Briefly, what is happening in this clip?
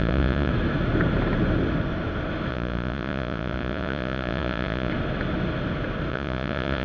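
Steady rush of airflow over the microphone of a camera mounted on a hang glider's wing in soaring flight, a low rumbling wind noise that swells and eases slightly.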